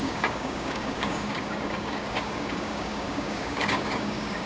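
Hydraulic excavator's diesel engine running with a steady hum, over the rush of river water, with a few sharp metallic clanks from the machine as it works its boom and bucket.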